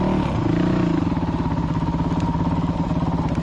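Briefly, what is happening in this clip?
2019 Honda CRF450L's single-cylinder four-stroke engine running at low, fairly steady revs as the dirt bike rides a trail.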